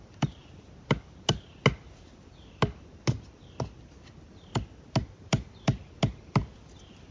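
A wooden stake being pounded into the ground by hand: a series of sharp, dull knocks, about sixteen strikes in short runs with brief pauses, roughly two to three a second.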